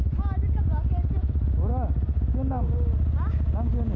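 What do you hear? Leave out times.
A Crossfire dirt bike's engine running low and steady at near-idle.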